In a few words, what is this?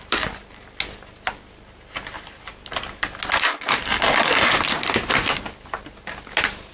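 plastic packaging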